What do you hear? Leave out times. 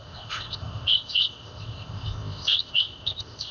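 Rain quail calling: short, sharp, high notes, often in pairs, repeated in quick runs with brief pauses between them. A faint low hum comes and goes underneath.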